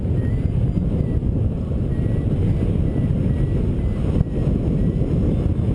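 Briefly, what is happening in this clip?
Wind buffeting the microphone of a paraglider pilot's camera in flight: a steady low rumble.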